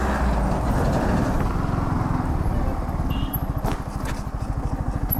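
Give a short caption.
Motorcycle engine running steadily while riding along at speed.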